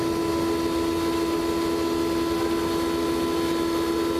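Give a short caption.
Chhibber C-707 combined rice mill and masala grinder running steadily with a loud, even whine while its grinder pulverises coriander seeds into powder.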